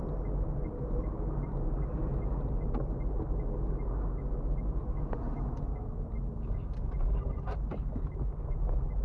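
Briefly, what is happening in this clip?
A car driving, heard from inside the cabin: a steady low rumble of engine and road noise.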